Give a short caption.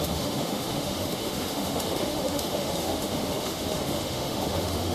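Ambient mix of steady heavy rain and a crackling fire: a continuous hiss of water with scattered sharp crackles.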